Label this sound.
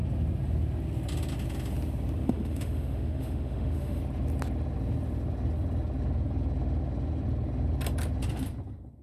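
truck engine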